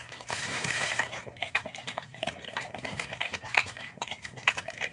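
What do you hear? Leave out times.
A dog eating wet, mushy slop of chicken, rice, fruit, vegetables and lentils from a plastic tub: a busy run of wet lapping, smacking and chewing.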